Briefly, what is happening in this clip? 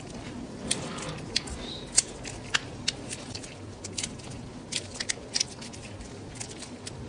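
Soft, sticky fondant being kneaded, folded and stretched by gloved hands.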